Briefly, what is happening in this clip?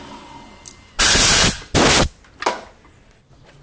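Wood lathe hollowing the inside of a spinning mastic-wood goblet.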